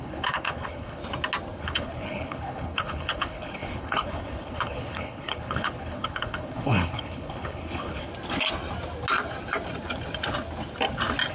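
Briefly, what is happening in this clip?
Sharp metallic clicks and clanks from an improvised puller, a T-handled threaded rod inside a steel tube, being turned and levered with a wrench on a Caterpillar 3116 diesel cylinder head to draw out a broken injector sleeve.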